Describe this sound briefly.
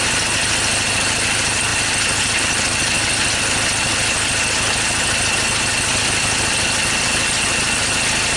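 2013 Ford Ranger diesel engine idling, really loud and steady with a high-pitched whine over it; the engine is misfiring, which the mechanic traces to cylinders one and two.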